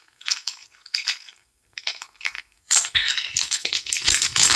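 Christmas-print paper wrapping crinkling as it is pulled off a bubble bar. A few separate crackles come first, then steadier, louder crumpling from about three seconds in.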